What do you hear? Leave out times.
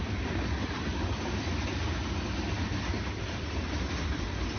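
Long freight train of open-top hopper cars rolling by: a steady rumble of steel wheels on rail with clickety-clack over the rail joints.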